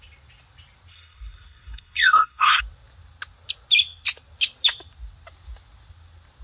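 High-pitched animal calls: a cry that falls sharply in pitch about one and a half seconds in, followed by a rougher call, then a quick run of about five short, sharp chirps a second or so later.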